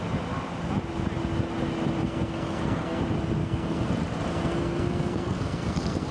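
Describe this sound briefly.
A pack of small race cars idling on the grid.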